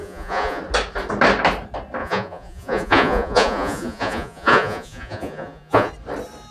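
A series of hollow knocks and clunks, about seven or eight spread unevenly, as an over-the-range microwave's metal case is swung up off its wall bracket and bumped into place against the cabinet above.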